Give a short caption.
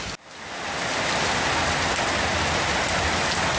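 Heavy rain pouring onto wet pavement and puddles, a steady hiss of water with faint drop ticks.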